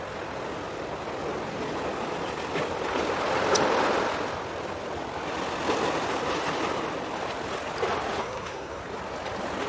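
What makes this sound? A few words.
waves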